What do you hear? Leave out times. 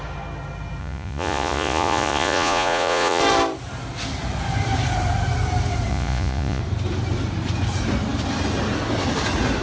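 Diesel freight locomotive's air horn sounding two blasts as the train approaches: a short one.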